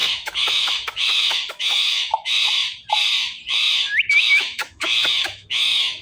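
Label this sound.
parrot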